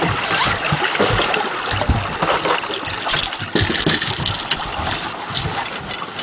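Water lapping and slapping against a fishing boat's hull as it coasts with the outboard shut off, slowly fading, with scattered knocks and bumps inside the boat.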